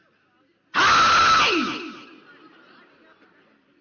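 A man's sudden loud shout into the stage microphones about a second in, hitting full loudness and distorting, with its pitch falling as it dies away over about a second.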